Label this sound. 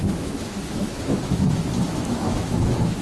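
thunderstorm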